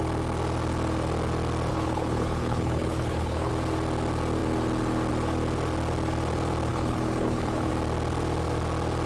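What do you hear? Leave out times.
Single-engine light aircraft's engine and propeller running at a steady, unchanging drone, heard from inside the cockpit.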